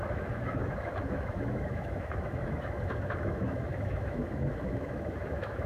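Steady low rumble of wind and water aboard a sailing yacht under way, with a few faint clicks about two to three seconds in.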